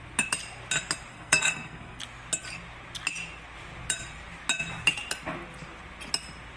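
Metal spoon and fork clinking and scraping against a plate as food is gathered and cut, over a dozen sharp ringing clinks at irregular intervals.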